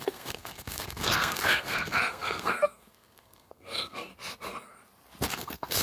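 One person's breathy, wheezing laughter: a long stretch of about three seconds, then after a pause two shorter bursts.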